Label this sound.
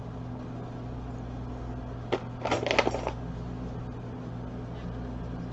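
jewelry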